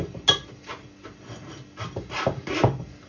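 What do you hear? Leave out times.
Metal spoon scraping and pressing mashed banana pulp against a stainless-steel mesh sieve.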